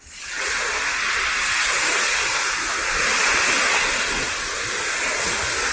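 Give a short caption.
Surf washing onto a sandy beach.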